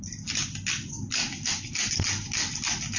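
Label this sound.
pepper grinder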